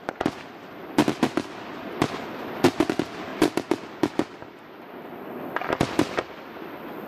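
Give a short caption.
Aerial fireworks display.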